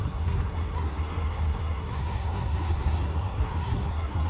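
Diesel locomotive engine running steadily with a deep throb while it pushes a crane car during shunting.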